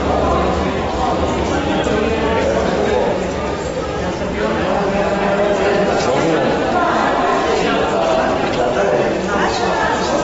Passage des Arbalétriers, Saint-Denis, France - Centre Commercial Basilique
This recording is one of a series of recording mapping the changing soundscape of Saint-Denis (Recorded with the internal microphones of a Tascam DR-40).
27 May 2019